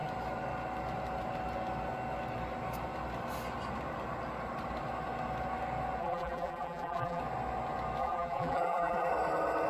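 Model container train running on model railroad track: a steady whir of wheels and motor with a faint clatter. About eight and a half seconds in it turns suddenly much louder as the model Santa Fe F45 locomotive comes near.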